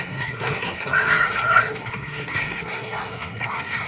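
Children's voices shouting and calling while they play, the loudest a child's high, wavering cry a little over a second in, over a busy outdoor background of other voices.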